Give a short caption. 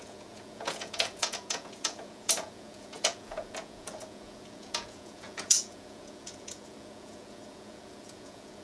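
Irregular sharp metallic clicks and ticks of a screwdriver turning a screw through the Prusa i3 MK3's heatbed into a nylock nut, with metal tapping on the bed plate. The nut is not threading on cleanly.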